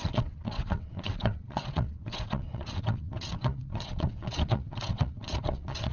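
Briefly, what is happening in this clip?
Ratchet wrench clicking in a steady rhythm of quick strokes as a door hinge bolt is backed out.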